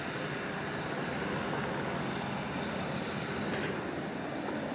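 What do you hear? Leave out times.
Airbus A350-900's Rolls-Royce Trent XWB turbofan engines running at taxi power.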